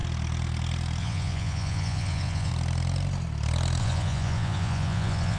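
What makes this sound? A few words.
tractor engine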